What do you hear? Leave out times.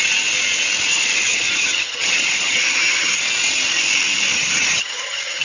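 Angle grinder with a cut-off disc cutting through a steel bar, a loud steady high whine over a grinding hiss.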